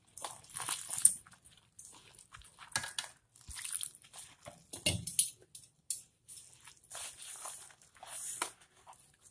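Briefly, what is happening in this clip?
Hands mixing wet rice-and-urad-dal flour into murukku dough in a stainless steel bowl as water is poured in: irregular gritty rubbing, squeezing and scraping against the bowl.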